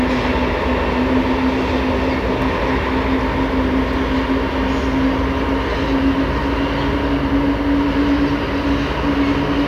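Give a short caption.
Two Canadian Pacific diesel-electric locomotives pulling a grain train away from a stop, their engines working with a steady low drone. One strong tone in the drone slowly rises in pitch as the train gathers speed.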